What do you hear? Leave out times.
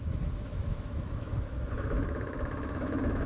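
Kawasaki KLR 650's single-cylinder engine running steadily on a ride, with heavy wind buffeting on the microphone.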